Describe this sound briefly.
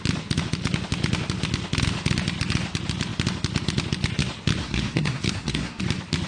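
Fireworks display: a ground fountain hissing faintly.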